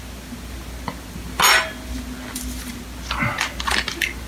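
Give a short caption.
Tableware and a plastic salad-dressing bottle handled on a table.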